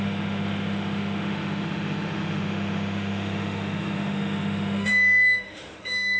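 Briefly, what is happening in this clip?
Von microwave oven running with a steady mains hum while its turntable turns, yet not heating the water: the oven's fault.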